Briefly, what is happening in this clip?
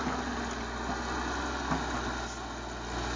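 Caterpillar 312 hydraulic excavator's diesel engine running under working load as it digs and loads, its pitch shifting as the hydraulics work. Scattered sharp knocks from the bucket and rocks come through now and then.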